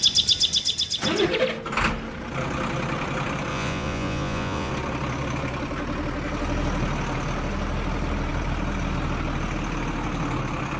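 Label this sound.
truck engine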